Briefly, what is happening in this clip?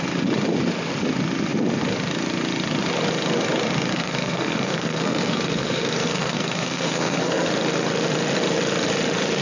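Gas engine of a walk-behind snow blower running steadily while it clears snow.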